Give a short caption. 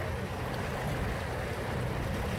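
Small wind-driven waves washing onto a sandy beach in a steady, rushing wash, with a low rumble of wind on the microphone underneath.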